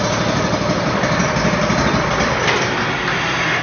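Briggs & Stratton 208cc single-cylinder engine of a two-stage snowblower running steadily just after its first cold start, still on choke. Its loudness dips briefly near the end.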